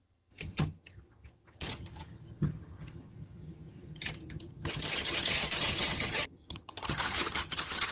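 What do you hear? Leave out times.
Thin sandwich wrapper paper and a paper bag crinkling and rustling as they are crumpled and handled.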